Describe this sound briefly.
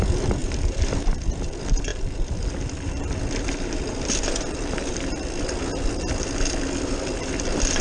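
Trek Marlin 5 hardtail mountain bike riding fast down a dirt trail: wind buffeting the camera microphone in a steady low rumble, with the tyres rolling over dirt and scattered clicks and rattles from the bike over bumps.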